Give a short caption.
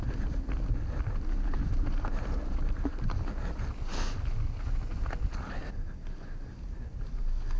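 Mountain bike riding down a rocky, gravelly trail, recorded from a bike-mounted action camera: wind buffeting the microphone over the crunch of tyres on loose stones and the rattle of the bike over rocks.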